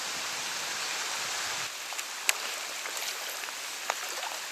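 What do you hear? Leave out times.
Steady rain hissing down onto the water.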